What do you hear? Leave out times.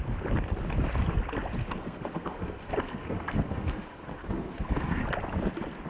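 Strong wind rumbling on the microphone over water splashing and slapping around an inflatable kayak being paddled into the wind, with irregular splashes throughout.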